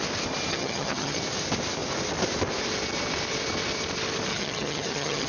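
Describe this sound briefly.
Wind buffeting the microphone on a moving motorcycle, over the steady drone of Harley-Davidson V-twin engines cruising at highway speed.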